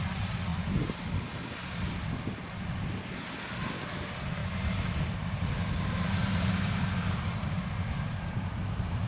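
Kubota DC70 crawler combine harvester running steadily as it cuts and threshes rice, a low engine drone under a broad mechanical hiss.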